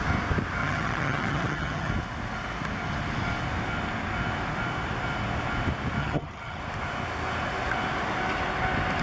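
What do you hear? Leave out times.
A level-crossing warning bell ringing steadily as an electric train rolls past.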